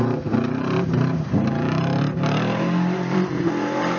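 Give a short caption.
A Subaru Legacy Outback's EJ22 flat-four, fitted with unequal-length headers and its axle-back exhaust removed, revving up and dropping back again and again as the car is slid around on snow.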